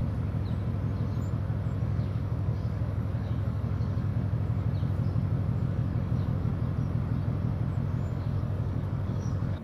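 Steady low outdoor rumble with sparse faint high chirps, dropping off abruptly near the end.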